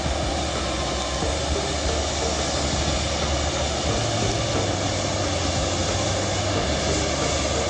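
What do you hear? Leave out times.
Bamboo-tube festival fireworks of the Toyohashi tezutsu kind, burning and spraying a jet of sparks with a steady, loud rushing noise and no bangs.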